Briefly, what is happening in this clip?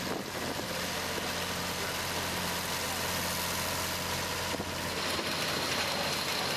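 Diesel engine of a sugar-cane elevator (loader) running steadily, mixed with the dense noise of cut cane being carried up the elevator and dropped into a punt.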